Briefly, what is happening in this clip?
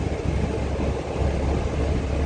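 A ship's engine running steadily, heard on board as a low, even drone with a faint steady hum above it.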